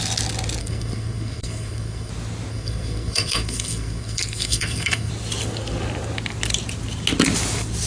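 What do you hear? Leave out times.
Small hard-plastic containers handled and opened.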